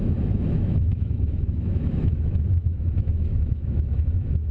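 Steady low rumble in the cockpit of an Airbus A330-300 rolling out on the runway after touchdown, with a few light bumps from the wheels.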